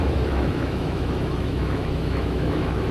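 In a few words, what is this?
propeller aircraft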